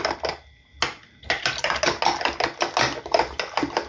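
Metal spoon beating an egg mixture in a ceramic bowl: rapid clicks of the spoon against the bowl, about five a second. The clicking pauses for about a second shortly after it starts, then resumes.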